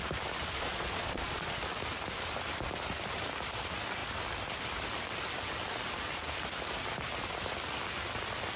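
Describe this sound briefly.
Heavy rain falling steadily in a forest.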